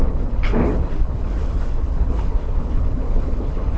Rouen, France - Rouen train
Into the train from Rouen to Paris St-Lazare, the first minutes going out from Rouen.
23 July 2016